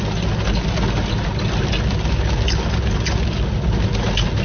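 Background noise inside a car cabin: a steady low hum with a faint hiss, and a few soft isolated ticks.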